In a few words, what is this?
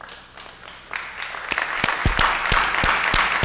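applause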